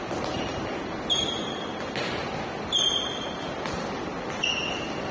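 Running shoes landing and squeaking on a gym floor during quick hops over mini hurdles: sharp footfalls, three of them with a short high squeak, over a steady hiss.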